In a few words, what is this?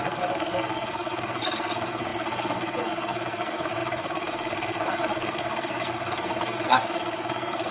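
machine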